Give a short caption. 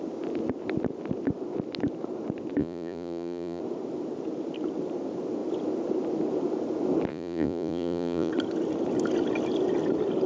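Shallow river rushing over a gravel bed, a steady loud flow of water.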